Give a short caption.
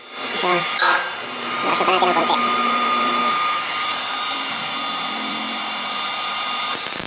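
Stick welding with a mini welding machine: the electrode arc crackling and hissing as the rod burns.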